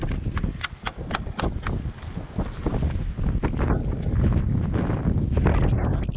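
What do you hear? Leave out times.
Strong wind buffeting the microphone, loud and continuous, with many short knocks of footsteps on wooden bridge planks and steps.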